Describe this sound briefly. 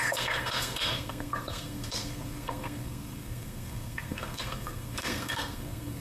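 Small metal parts clinking and rattling in a few short clusters as an ignition coil and its mounting plate are handled and tried against a motorcycle frame, over a faint steady hum.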